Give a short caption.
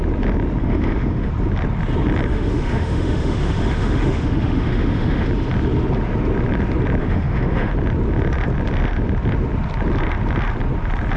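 Wind buffeting the microphone of a camera riding along in a bicycle race at speed: a steady, heavy low rush with no let-up.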